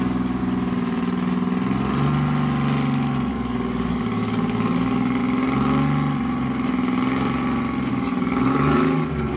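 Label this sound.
tracked carrier engine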